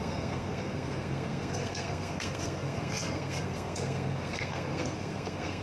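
Two people eating roast duck and lettuce with chopsticks: chewing and mouth sounds, with a few scattered sharp clicks of chopsticks and crunches, over a steady low hum.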